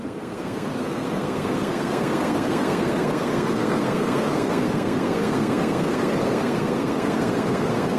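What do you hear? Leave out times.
River rapids rushing over rocks.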